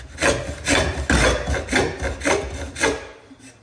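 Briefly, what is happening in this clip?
Record 020C compass plane cutting along a curved wooden edge.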